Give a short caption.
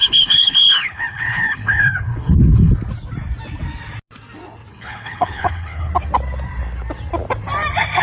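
Gamefowl roosters crowing several times, one drawn-out call after another, with clucking from other chickens in between.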